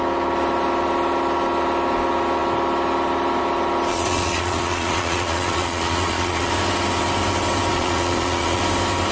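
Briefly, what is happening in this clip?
Vapor blasting gun with a 3D-printed plastic nozzle spraying a water and glass-bead slurry with compressed air onto a metal part, a steady hiss over a steady machine hum.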